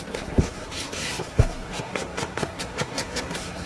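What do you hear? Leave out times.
Ink blending tool with a foam pad dabbed on a Distress Oxide ink pad and rubbed along the edge of a cardstock strip: light, scratchy rubbing, with a few soft taps.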